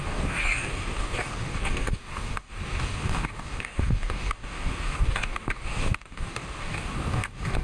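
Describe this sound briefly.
Scraping and hissing of sliding down a chopped-up snow slope, with wind rushing over the microphone and frequent sharp knocks and bumps.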